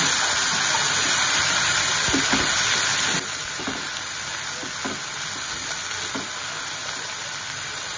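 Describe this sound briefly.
Freshly added water hissing and sizzling in a hot pan of drumstick (moringa pod) pieces, with a spatula stirring and scraping through them.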